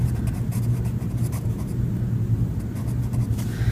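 Colored pencil scratching across lined notebook paper as a word is written out by hand, a light irregular scratching over a steady low hum.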